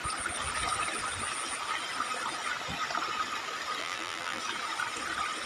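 Small muddy stream flowing steadily: a soft, even rush of water.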